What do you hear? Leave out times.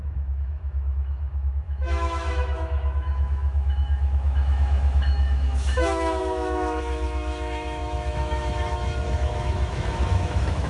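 Canadian Pacific SD70ACU freight locomotive sounding its horn as it approaches.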